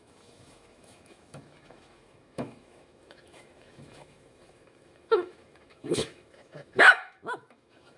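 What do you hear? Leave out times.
Dachshund barking.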